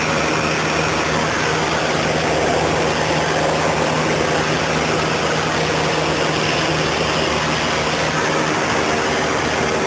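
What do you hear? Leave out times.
Cessna 152's four-cylinder Lycoming O-235 engine and propeller running steadily, heard from inside the cockpit, with a constant rush of wind and airflow noise.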